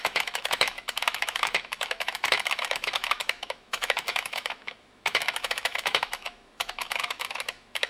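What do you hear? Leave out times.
Typing on an IBM M122 BattleCruiser keyboard with buckling-spring switches and PBT dye-sub keycaps. A few scattered clicks come first.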